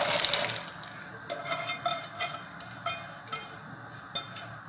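Chopped celery tipped from a saucepan into a pot of boiling water for blanching: a splashing hiss for about the first second, then light clicks and scrapes as the last pieces are pushed out of the pan by hand.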